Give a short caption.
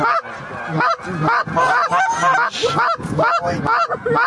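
A large flock of Canada geese honking, a continuous clamour of many overlapping calls, as the flock circles in to land on a field.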